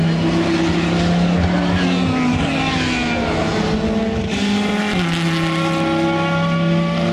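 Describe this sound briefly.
SRT Viper race cars' V10 engines at racing speed on track. The pitch climbs hard through the gears and drops at each upshift, over several passes.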